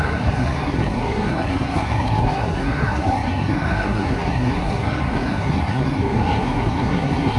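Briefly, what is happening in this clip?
Street traffic at a light-rail stop.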